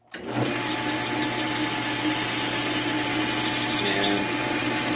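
Metal lathe starting suddenly about a third of a second in and running loud and steady while the cutting tool turns down the shoulder of a tailstock ram.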